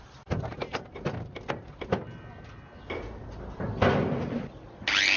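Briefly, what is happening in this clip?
Steel cabinet lid worked on its freshly oiled hinge: a run of metal knocks and clatters with a brief creak.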